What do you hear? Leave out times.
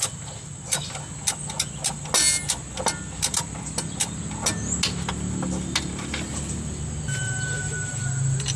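Metal hand tools clinking and clicking irregularly as a 12 mm socket wrench and screwdriver work the mounting bolts of a diesel truck's injection pump.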